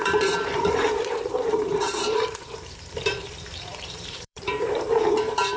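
Sliced onions sizzling as they fry in hot ghee in a metal pot, stirred with a metal slotted spoon that scrapes against the pot. The sound breaks off for a moment a little past the middle.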